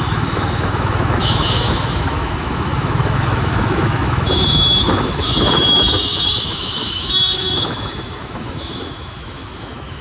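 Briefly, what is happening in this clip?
Motorcycle running through dense city traffic, its engine and wind rush steady under the ride. Vehicle horns toot repeatedly around it, about half a dozen short honks spread through the stretch.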